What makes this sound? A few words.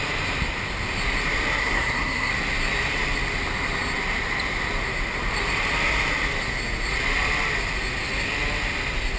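drone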